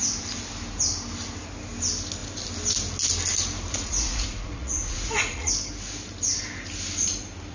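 A tabby cat pouncing on and wrestling a feathered toy mouse on a string across a tiled floor, with a burst of scuffling and clicks about two and a half seconds in. Short high chirps repeat roughly once a second over a steady low hum.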